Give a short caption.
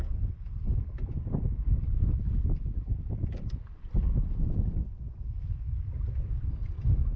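Wind buffeting the microphone in uneven gusts, with water slapping at a small boat's side and scattered short knocks and splashes as a hooked shark is brought to a landing net.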